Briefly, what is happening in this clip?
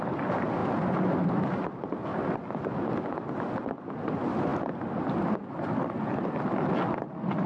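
Steady rain falling on trees and foliage: a dense, even hiss, broken by frequent sharp taps.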